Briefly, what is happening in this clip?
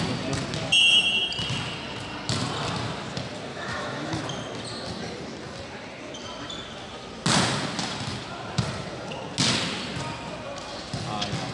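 Volleyball rally in a sports hall.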